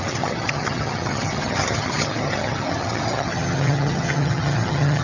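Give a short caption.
Steady hiss of rain and floodwater running over a street.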